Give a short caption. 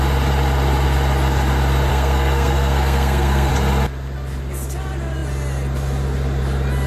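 Branson 3520H tractor's diesel engine running steadily under load while its front loader works gravel, with a rushing hiss of rock spilling from the bucket.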